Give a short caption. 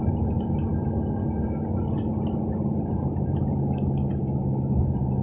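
Car driving on a wet highway, heard from inside the cabin.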